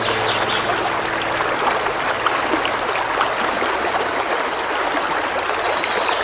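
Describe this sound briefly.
Shallow rocky mountain stream flowing over stones in riffles: a steady, even rush of water.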